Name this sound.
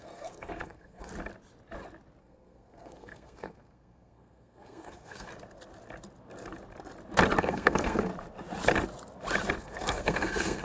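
RC crawler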